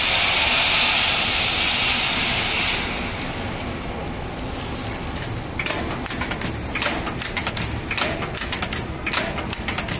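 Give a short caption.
Automatic shoelace tipping machine.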